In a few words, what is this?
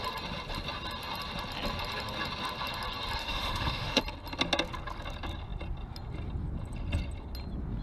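fishing reel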